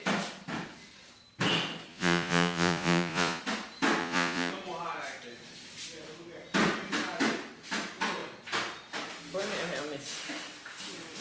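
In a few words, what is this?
knocking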